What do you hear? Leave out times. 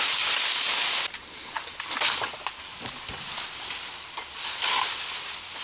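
Footsteps crunching and rustling through dry bamboo leaves and stalks.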